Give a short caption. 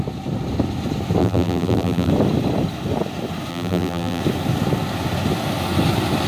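Yanmar 82V crawler combine harvester running as it harvests rice: a steady engine and machinery drone that grows louder as the machine comes close.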